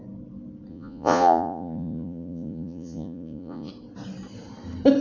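A single sharp sneeze about a second in. Near the end comes a short burst of a woman laughing.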